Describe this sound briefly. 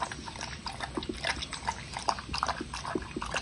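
A kelpie lapping carrot juice from a small glass bowl: a fast, steady run of wet tongue laps and slurps, with no break.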